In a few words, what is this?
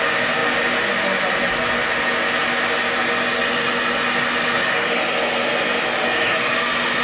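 hair dryer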